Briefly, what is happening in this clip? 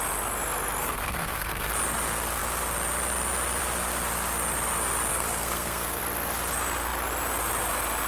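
Paramotor engine and propeller running loud and steady behind the pilot in flight.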